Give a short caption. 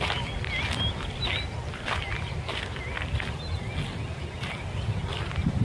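Small birds chirping again and again in short wavy calls, over scattered light clicks and a steady low rumble on the microphone.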